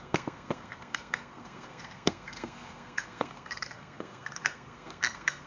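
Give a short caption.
Irregular light clicks and taps from the metal adjusting rod and wooden halves of a hat stretcher being turned and handled by hand.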